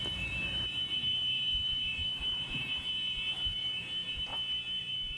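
Club Car electric golf cart's reverse warning buzzer sounding with a steady, high-pitched tone, the sign that the speed controller is being discharged with the forward/reverse handle in reverse.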